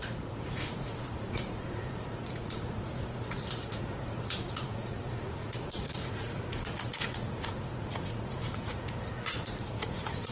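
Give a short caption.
Irregular light clicks and clatters of small kitchen items being handled while butter and salt are measured out, over a steady low hum.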